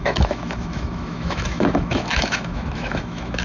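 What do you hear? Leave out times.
A small cardboard box and the plastic wrap inside it being handled and pulled open.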